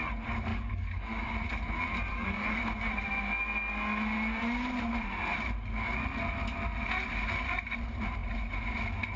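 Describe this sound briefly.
Rally car engine running hard on a special stage, heard from inside the stripped, roll-caged cabin, its pitch rising and falling with the throttle and gear changes.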